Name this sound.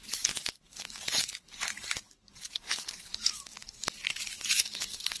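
candy wrapper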